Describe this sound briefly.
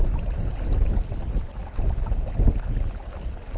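Gusty wind buffeting the camera microphone as a low uneven rumble.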